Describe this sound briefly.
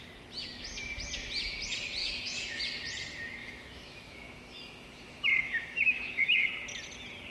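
Birds singing.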